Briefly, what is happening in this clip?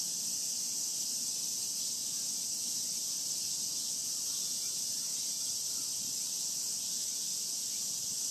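Dense insect chorus: a steady, unbroken shrill buzzing.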